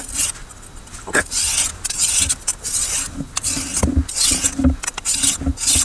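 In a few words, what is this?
knife sharpening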